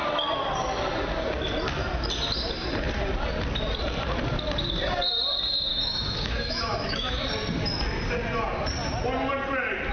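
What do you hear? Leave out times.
A basketball being dribbled on a hardwood gym floor during a game, among players' and spectators' shouts, with the sound echoing in the large hall.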